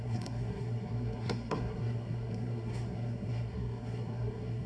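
A metal spoon clicking against a ceramic cereal bowl a few times while scooping soggy cereal, with one sharper clink just under two seconds in, over a steady low hum.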